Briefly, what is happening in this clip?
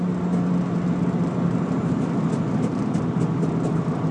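Renault Clio 182's 2.0-litre four-cylinder engine, with a home-made cone-filter induction kit, heard from inside the cabin under load.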